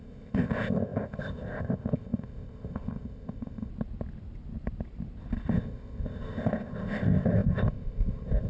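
Footsteps crunching and scraping on loose scree and broken rock, irregular steps with a few sharper knocks, starting about half a second in.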